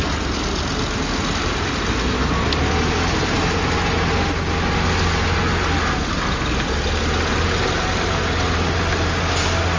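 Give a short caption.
Heavy diesel earthmoving machinery running steadily under load.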